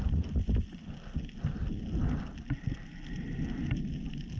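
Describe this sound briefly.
Underwater reef ambience: a continuous irregular crackle of sharp clicks from snapping shrimp, over an uneven low rumble of water movement.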